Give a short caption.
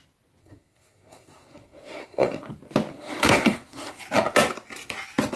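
Cardboard action-figure box being opened by hand: scattered clicks, scrapes and rustles.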